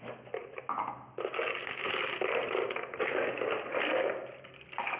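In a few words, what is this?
crunching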